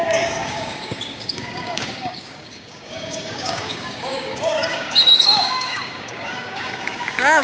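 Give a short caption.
Basketball game on a hardwood gym floor: the ball dribbling, a couple of brief high sneaker squeaks, and players and spectators calling out across the large hall.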